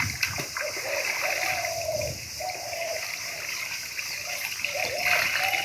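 Water splashing and sloshing as a wet cloth is dunked and lifted in a pond, with water running and dripping off the cloth back into the water.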